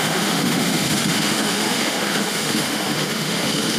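Husky-drawn dog sled pulling away over packed snow: a soft hiss of runners and paws that fades steadily as the team moves off.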